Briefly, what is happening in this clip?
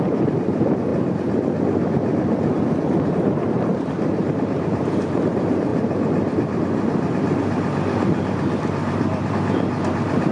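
Motorboat engine running steadily with a low hum, under a constant rush of wind and water noise.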